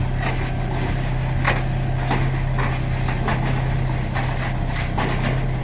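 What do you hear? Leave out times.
Sany SY35U mini excavator's diesel engine running steadily while it is unloaded from a truck's flatbed.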